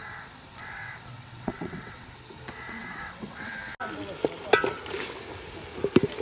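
Crows cawing in a repeated series of short calls. About four seconds in, a spatula starts stirring vegetables in a large metal cooking pot, knocking and scraping against the pot's sides.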